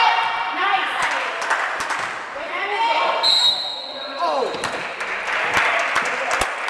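Basketball game in a gym: voices calling out and shouting across the court, with basketballs bouncing on the floor in sharp short knocks. A brief high-pitched tone sounds about three seconds in.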